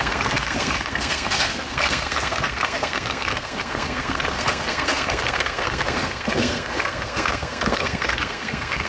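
Express train running at speed: a steady rushing noise with irregular clatter of wheels on the rails.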